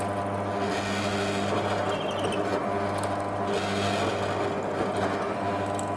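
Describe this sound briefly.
Drill press with a hollow chisel mortiser attachment cutting a square mortise in timber: a steady motor hum.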